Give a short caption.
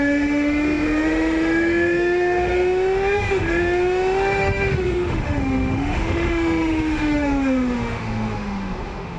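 Sport motorcycle engine recorded onboard.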